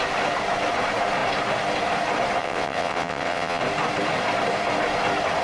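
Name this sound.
washing machine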